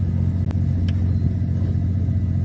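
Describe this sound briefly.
Steady low drone of the fishing boat's engine running, with a few light clicks from tackle being handled on deck.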